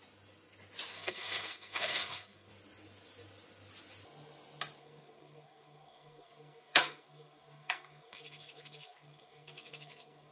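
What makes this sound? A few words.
dough kneading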